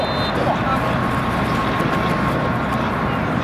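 Steady low rumbling outdoor background noise, with faint voices of players and spectators calling out around the field.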